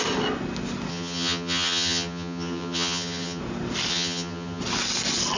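A sharp metallic click, then four soft swishing strokes as a shop rag is wiped over the chips in a milling-machine vise.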